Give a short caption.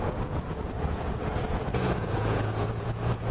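Road traffic noise, steady throughout.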